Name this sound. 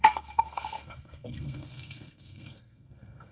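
pouring fuel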